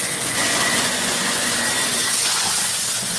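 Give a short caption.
Shark Rotator upright vacuum running on carpet, its motor whining steadily under a rush of air, sucking up scattered debris with a crackling crunch.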